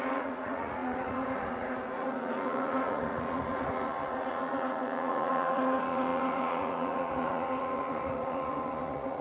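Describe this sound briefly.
Yamaha Sidewinder M-TX turbo snowmobile engine working up a steep snow slope, heard from a distance.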